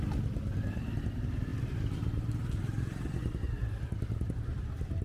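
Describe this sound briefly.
Motorcycle engine of a motorela passenger cab running close by, a steady low drone in street traffic.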